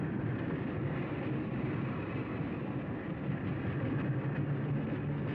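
Pacific Electric interurban electric railcar running along the track: a steady rumble of wheels on rail and motors, with a low hum that grows stronger about four seconds in.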